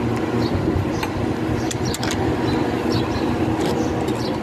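Mini excavator's diesel engine idling steadily, with a few light metallic clinks from a wrench working the hydraulic hose fittings on a breaker.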